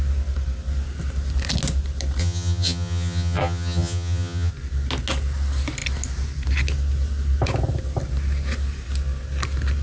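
Scattered light clicks and taps from handling a disassembled iPhone 16 Pro, its back glass and titanium frame, on a silicone repair mat, over a steady low hum. The sharpest click comes about one and a half seconds in.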